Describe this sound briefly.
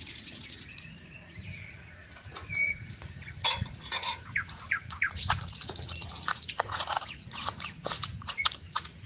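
Wooden pestle pounding a roasted tomato in a wooden mortar.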